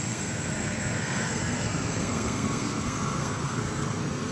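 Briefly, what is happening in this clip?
Steady low rumble of motor-vehicle engine noise, with a thin, steady high whine over it.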